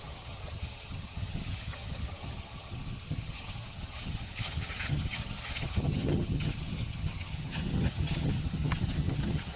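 Hoofbeats of a horse stepping over dry leaf litter and soft dirt: dull thuds with crackling of leaves, louder from about halfway through as the horse comes closer.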